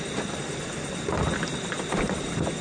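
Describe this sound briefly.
Steady rush of a stream flowing under a bridge.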